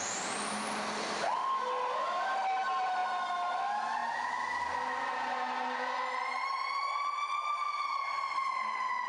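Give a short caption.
Fire engine pulling out, its engine running loud with a whine rising in pitch.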